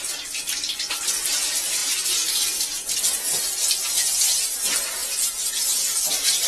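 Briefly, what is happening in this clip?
Toilet flushing.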